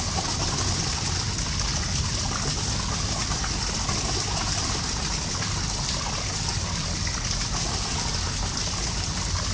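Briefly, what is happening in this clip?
Steady outdoor ambience: an even, unbroken hiss with a low rumble underneath, with no distinct events.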